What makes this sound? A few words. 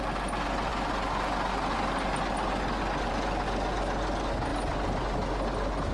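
vehicle engine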